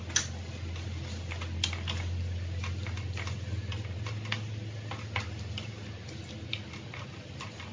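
Wooden spatula stirring broccoli in a metal wok with a little water: irregular clicks and light knocks of the spatula and pieces against the pan, over a steady low hum.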